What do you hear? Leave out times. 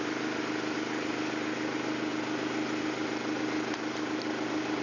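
A motor-driven machine running steadily.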